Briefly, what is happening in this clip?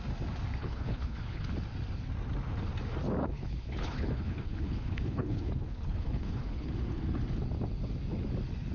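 Wind buffeting the microphone of a camera on a mountain bike running downhill, a steady low rumble. The bike knocks and rattles now and then over rough trail.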